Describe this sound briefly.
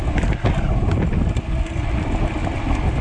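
Wind buffeting the camera microphone on a moving bicycle at about 25–30 km/h, a dense steady rumble mixed with tyre noise on a concrete road.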